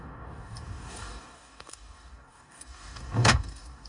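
A single short thump inside a car's cabin about three seconds in, over a low steady vehicle rumble.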